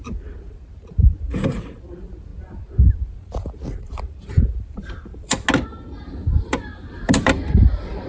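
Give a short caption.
DVD player's front-panel buttons clicking and its disc-tray mechanism clicking and buzzing as it tries and fails to eject.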